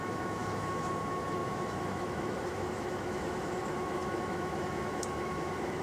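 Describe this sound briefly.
NSW 42 class diesel-electric locomotive, with its EMD 16-cylinder two-stroke engine, idling steadily as it is turned slowly on a turntable.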